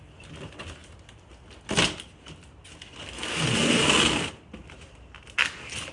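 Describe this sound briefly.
Box cutter slitting the packing tape on a large cardboard box, with scrapes, taps and sharp knocks of cardboard as the flaps are worked.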